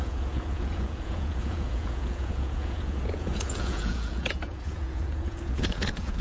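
Wind buffeting the microphone of a camera on a moving bicycle, a steady low rumble. Over the last couple of seconds, a few sharp knocks as the tyres cross onto the wooden-decked bridge.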